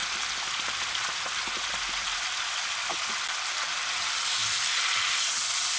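Sliced zucchini and red bell pepper sizzling in hot oil in a pan, a steady frying hiss. It grows a little louder about two-thirds of the way in as the slices are turned with a wooden spatula.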